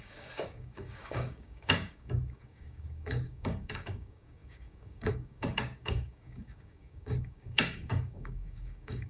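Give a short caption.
Irregular sharp metallic clicks and ticks of a turbo decoder pick being worked under tension in a JUWEL 4x4 double-bit safe lock, setting its wafers while the lock is being picked open.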